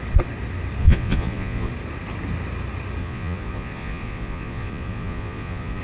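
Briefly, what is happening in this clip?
Muffled underwater sound picked up by a GoPro in its waterproof housing on a lead jigger: a steady low hum and hiss, broken by sharp knocks at uneven intervals, four loud and a couple fainter.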